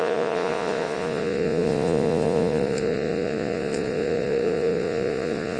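Steady airliner cabin drone, heard from a window seat, with a constant humming tone running through it. The engines and cabin air are running while the jet sits on the ground waiting to park at the gate.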